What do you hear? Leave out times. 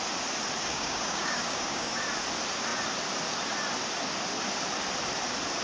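Steady, even hiss of background noise.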